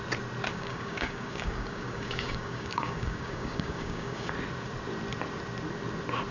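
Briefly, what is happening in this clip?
Siberian husky puppy gnawing a chew bone: irregular sharp clicks and crunches of teeth on the bone, over a steady low hum.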